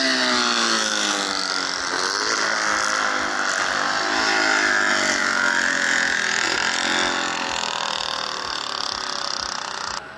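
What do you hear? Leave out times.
Racing cars passing at speed on the straight, engines at high revs, the pitch falling as each goes by.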